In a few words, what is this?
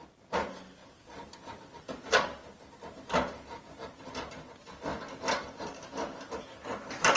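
roof work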